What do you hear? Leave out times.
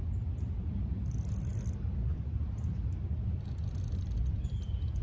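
Spinning reel's drag clicking in fast spurts as a heavy fish pulls line off against it, over a faint low rumble.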